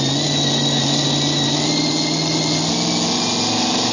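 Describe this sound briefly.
Supercharged V8 of a two-wheel-drive pulling truck at full throttle, dragging a pulling sled.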